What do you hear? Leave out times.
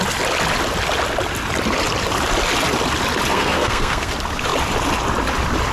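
Shallow water washing and splashing at the shoreline, with a small hooked jack crevalle splashing as it is pulled through the shallows, and wind buffeting the microphone.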